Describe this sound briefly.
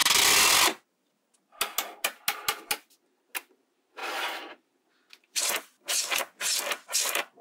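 Small magnetic balls clicking, rattling and rasping as hands handle them and snap them into rows and sheets.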